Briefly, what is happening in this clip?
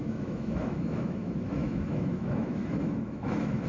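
D12E diesel locomotives passing close by.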